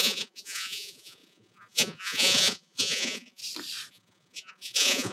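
Posca white paint marker nib scratching across textured watercolour paper as leaf outlines are drawn: a string of short scritchy-scratchy strokes, the loudest about two seconds in.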